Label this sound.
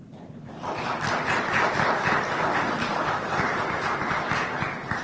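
applause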